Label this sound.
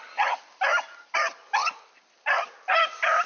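dog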